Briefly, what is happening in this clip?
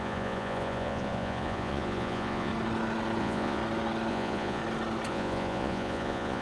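Scania G440 truck's diesel engine idling steadily.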